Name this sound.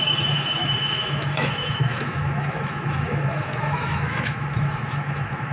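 bangles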